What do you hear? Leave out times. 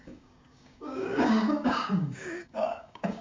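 A man coughing hard several times in rough bursts.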